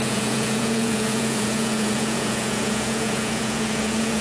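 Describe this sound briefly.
Compact street sweeper driving with its side brushes sweeping.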